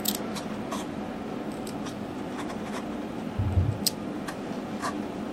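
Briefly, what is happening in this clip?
Small curved scissors snipping wool fibres.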